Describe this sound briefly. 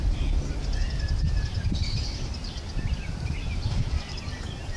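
Small birds chirping in short scattered calls over a low, uneven rumble.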